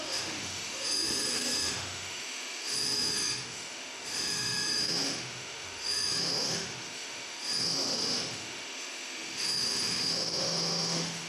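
A power tool run in short repeated bursts, six in all about a second and a half apart, each with a high whine.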